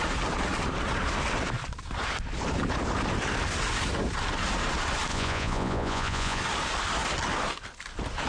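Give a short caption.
Wind rushing over the microphone, together with skis scraping and hissing across soft spring corn snow.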